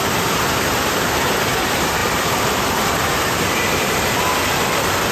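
Steady, even rushing noise of an indoor water park hall: running and splashing water echoing through the building.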